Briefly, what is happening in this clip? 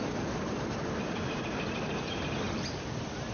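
Wild birds chirping and calling, many short chirps and a few sliding calls, over a steady background hiss of bush ambience. The background changes abruptly a few times, where separate recordings are cut together.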